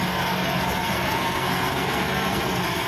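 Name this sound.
dump truck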